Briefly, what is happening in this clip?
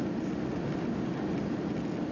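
Steady cabin noise inside a SATA Airbus airliner descending on approach with flaps extended: jet engines and airflow along the fuselage making a loud, even, low-pitched noise.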